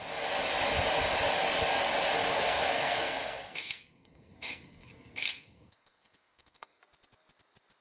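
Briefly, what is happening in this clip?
Aerosol spray paint can spraying.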